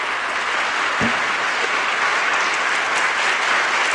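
Studio audience applauding steadily, with a brief low thump about half a second in.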